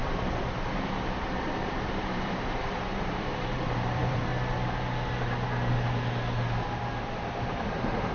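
Running noise inside a JR Kyushu 813 series electric multiple unit: a steady rumble of wheels on rail with a low hum from the traction equipment, which grows stronger for a few seconds in the middle.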